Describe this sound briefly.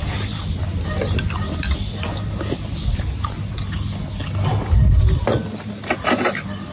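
Eating at a table with chopsticks.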